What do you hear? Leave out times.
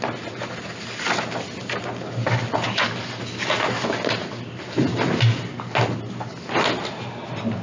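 Paper rustling and pages being handled, with scattered light clicks and knocks over a low steady hum.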